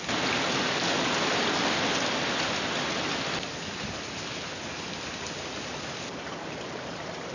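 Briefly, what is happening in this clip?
Heavy rain falling steadily, with water pouring from a roof drain spout: a tropical-storm downpour.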